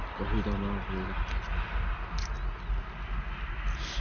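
Steady low wind rumble on the microphone with a faint hiss, a man briefly talking about half a second in, and a few faint clicks.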